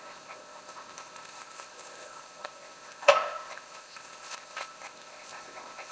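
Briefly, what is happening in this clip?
A six-week-old golden retriever puppy panting quickly, close to the microphone.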